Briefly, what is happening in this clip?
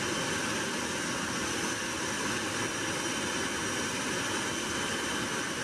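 Twin turboprop engines of a military transport aircraft running at low power on the ground. A steady high-pitched turbine whine sits over a dense, even rush of propeller and exhaust noise.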